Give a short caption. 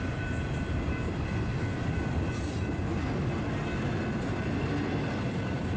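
BNSF double-stack intermodal train's well cars rolling past: a loud, steady rumble and clatter of steel wheels on rail.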